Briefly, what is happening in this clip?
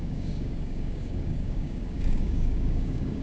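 London bus engine with a burst turbo exhaust, heard from inside the bus.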